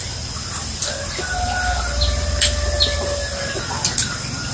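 A rooster crowing faintly: one long drawn-out call, with a single sharp click partway through.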